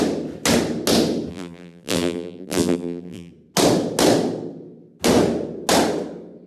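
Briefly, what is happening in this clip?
Latex party balloons bursting one after another as they are crushed by hand: about two dozen sharp pops in quick, uneven succession, each with a short ringing tail.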